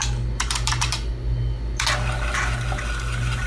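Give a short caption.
About six keystrokes on a computer keyboard typing a short DOS command and Enter.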